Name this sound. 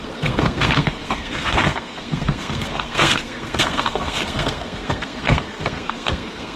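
plastic tarp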